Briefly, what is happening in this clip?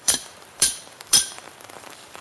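Hammer blows on a steel punch driving a hole through a steel bar laid on a stone. Each blow is a sharp metallic clink with a short ring. There are seven spaced blows.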